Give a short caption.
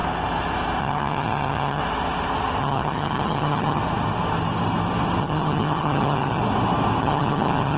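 Diesel engine of a Mack grapple truck running steadily to power its hydraulic knuckle-boom log loader.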